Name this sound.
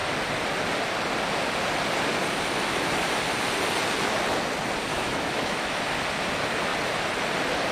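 wind noise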